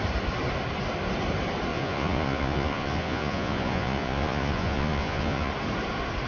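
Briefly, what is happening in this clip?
Sea washing over a rocky shoreline: a steady, dense rushing noise heaviest in the low end, with no separate breaks or splashes standing out.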